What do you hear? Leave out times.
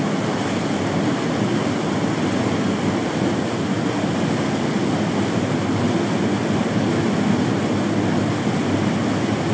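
Staged flash-flood torrent rushing down an artificial rock canyon, a loud steady roar of pouring water.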